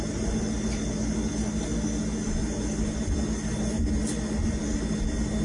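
Steady low rumble with a hum, broken by a soft low thump about three and a half seconds in and a couple of faint light clicks.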